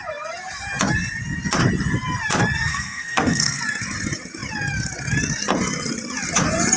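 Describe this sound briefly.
Irregular sharp knocks and metal clanks with squeaks, from hand tools and chain hoists being worked against the planking of a wooden boat hull.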